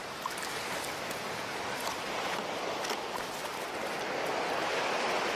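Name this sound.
ocean waves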